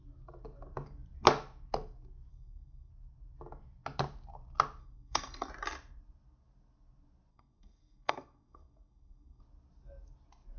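Sharp plastic clicks and knocks from a clear clip-lid plastic food container being unlatched and opened, spaced out with a quick cluster about five seconds in. A low steady hum runs underneath.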